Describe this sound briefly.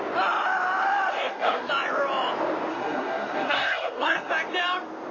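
Several people's voices talking and calling out over one another, the words unclear, like crowd chatter.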